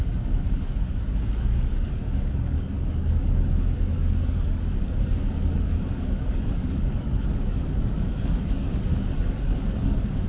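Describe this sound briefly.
Steady low rumble of a car driving on a wet road, heard from inside the cabin.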